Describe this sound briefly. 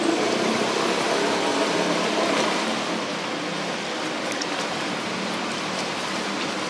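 Steady outdoor background hiss with a few faint clicks.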